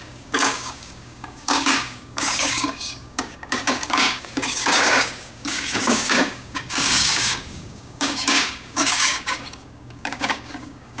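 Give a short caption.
Plastic LEGO bricks being handled and pressed together: an irregular run of short clicks and clatters.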